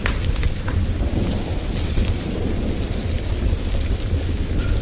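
Steady rain hiss over a continuous low rumble of thunder, with a few sharp crackles from burning wood logs, mostly in the first half.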